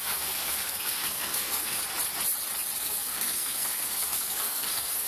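A steady, loud hiss with no distinct events.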